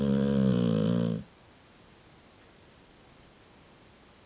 Luttons, UK - A sleep ... and snoring ... a bull mastiff ...
Bull mastiff asleep and snoring ... Olympus LS11 integral mics ...